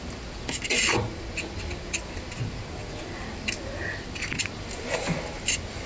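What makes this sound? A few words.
clicks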